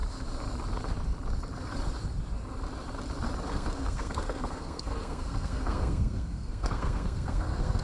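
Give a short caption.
Full-suspension mountain bike (Calibre Triple B) ridden fast down a dry dirt trail: knobbly tyres rolling on the dirt and heavy wind buffeting on the microphone, with scattered clicks and rattles from the bike over the bumps.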